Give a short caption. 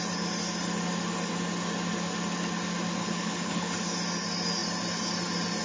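Wood lathe running steadily while sandpaper rubs against a spinning zelkova bowl.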